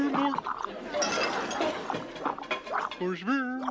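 Wet gurgling and bubbling, like coffee percolating in a glass vacuum coffee maker, runs irregularly for a couple of seconds after a burst of mock-Swedish chatter. A voice says "Oh" near the end.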